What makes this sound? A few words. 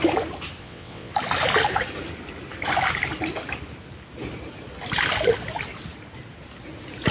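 footsteps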